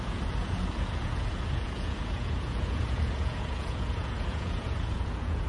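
Steady low rumble of road traffic and outdoor noise, with no distinct events.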